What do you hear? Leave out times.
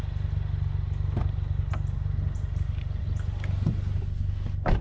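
Tuned Subaru WRX's turbocharged flat-four idling steadily.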